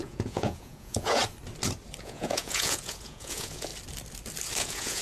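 Clear plastic shrink-wrap being torn and crinkled off a sealed cardboard box of trading cards, with a few sharp knocks as the box is handled.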